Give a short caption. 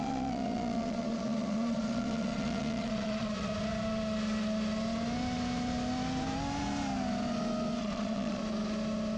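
FPV quadcopter's brushless motors and propellers whining.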